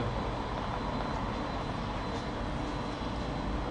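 Steady workshop background noise: an even low rumble with hiss.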